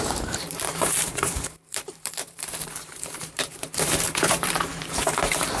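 Clear plastic shrink wrap being torn and peeled off a cardboard box, crinkling and crackling irregularly, with a brief lull about two seconds in.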